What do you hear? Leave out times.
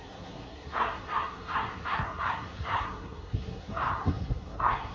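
A dog barking repeatedly.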